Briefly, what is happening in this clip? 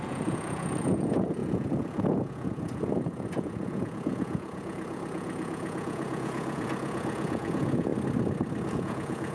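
Kubota MX5000 compact tractor's diesel engine running.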